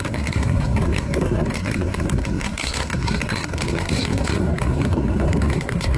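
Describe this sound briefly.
Steady rush of wind over the microphone of a camera riding on a moving road bicycle, with road-bike tyres rolling on asphalt.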